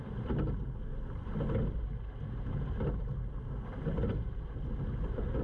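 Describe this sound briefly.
Sculling boat under way.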